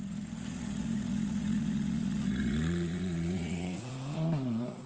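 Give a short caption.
Porsche 991 GT3's 3.8-litre flat-six, breathing through a GMG sport exhaust centre section, is blipped again and again from idle, each rev rising and falling quickly.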